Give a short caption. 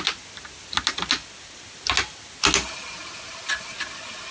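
Keys on an Apple II keyboard being typed, sharp clicks in several short irregular runs with pauses between.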